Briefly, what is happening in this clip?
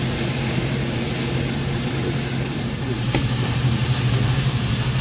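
Steady hiss with a low hum underneath.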